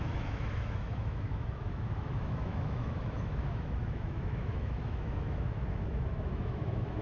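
Scooters and motorbikes running at low speed close by, a steady traffic noise with a strong low rumble and no single event standing out.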